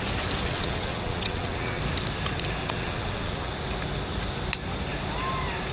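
Forest insects giving a steady high-pitched drone over a low background hiss, with one sharp click about four and a half seconds in and a couple of fainter clicks near the end.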